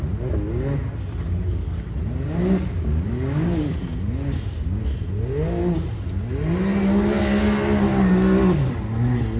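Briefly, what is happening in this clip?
Side-by-side UTV engine revving up and down again and again as it is driven up a steep rocky hill climb, the pitch swooping up and falling back.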